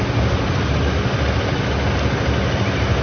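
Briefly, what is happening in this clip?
Street traffic.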